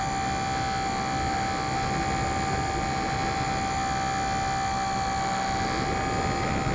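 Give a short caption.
Electric motor and propeller of a HobbyZone Super Cub LP radio-controlled model plane running at a steady cruise, picked up by a camera on board the plane, with a steady whine over a rush of wind.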